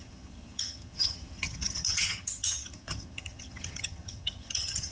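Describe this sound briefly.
Scattered light clicks and clatter of a switch-mode power supply's circuit boards and metal chassis being handled and pulled apart by hand.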